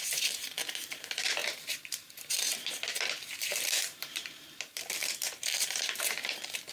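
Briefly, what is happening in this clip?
Thin plastic packaging crinkling as it is handled: clear plastic bags holding model-kit parts sprues, lying on bubble wrap.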